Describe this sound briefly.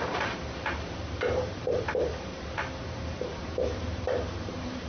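Dry-erase marker tapping and squeaking on a whiteboard in short, irregular strokes while writing, over a faint steady low hum.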